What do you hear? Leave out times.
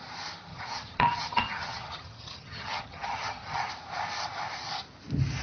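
Gloved hand rubbing oil through dry semolina in a large dish, giving repeated gritty swishes as the grains are worked, the stage before the dough is kneaded with warm water.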